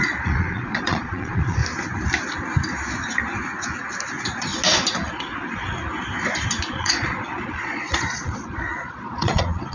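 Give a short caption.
Pliers and the metal and plastic parts of a bicycle floor pump clicking and knocking as the new hose fitting is gripped and tightened.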